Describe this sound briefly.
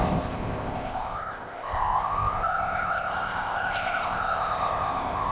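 Siren-like wail played over PA loudspeakers as the intro of the dance track.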